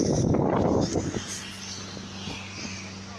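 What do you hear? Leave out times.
Motorboat running at speed: a steady low engine drone under wind buffeting the phone's microphone and water rushing past the hull.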